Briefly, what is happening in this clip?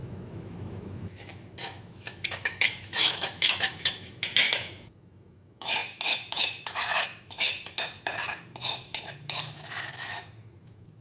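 Chef's knife rapidly chopping garlic on a cutting board, in two runs of quick, sharp strokes.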